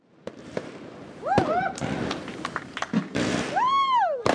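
Fireworks going off in a rapid series of bangs and crackling bursts. Two short rising-and-falling cries come about one and a half seconds in, and a longer one near the end.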